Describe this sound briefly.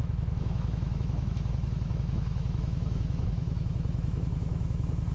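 A motor vehicle's engine running steadily under a wash of wind or road noise. The level dips briefly.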